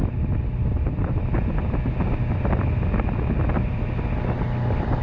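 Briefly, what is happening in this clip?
Yamaha 150 hp outboard motor running steadily at cruising speed while towing a tube, with water rushing in the wake and wind on the microphone.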